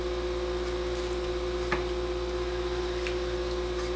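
Steady electrical hum of room tone, with one faint sharp click about two seconds in.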